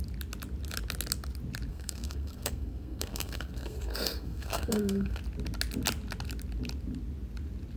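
Crinkly plastic snack wrapper being handled and pulled open, in scattered clusters of sharp crackles.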